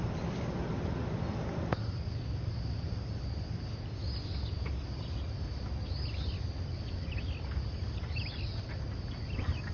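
Outdoor insect chorus: a steady high-pitched drone of crickets over a low background rumble, with a few short chirps in the second half and a click about two seconds in.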